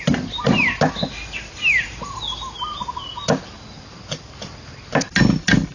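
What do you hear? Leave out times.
Water splashing and trickling as chicken legs are rubbed and rinsed by hand in a metal basin.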